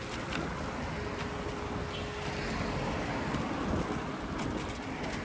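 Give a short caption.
Road traffic noise: a steady rush and low rumble of passing vehicles.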